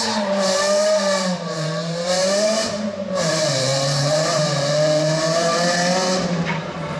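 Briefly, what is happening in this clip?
Rally car engine revving hard and easing off again and again as the car works through a tight cone-marked turn on tarmac, with tyre squeal and skidding.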